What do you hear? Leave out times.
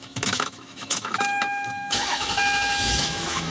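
2000 Toyota Avalon's 3.0-litre V6 being started: a few clicks of the ignition key.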